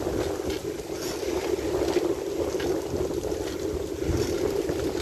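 Wind buffeting the microphone of a handlebar-mounted camera while a bicycle rolls along a concrete road: a steady, even hum with an irregular low rumble underneath.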